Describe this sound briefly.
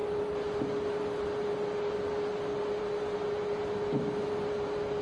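Steady drone of barge unloading machinery, a constant pitched hum over a wash of noise, with a few faint knocks along the way.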